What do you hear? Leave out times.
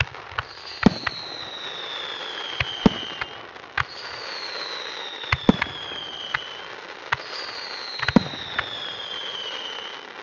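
Fireworks display.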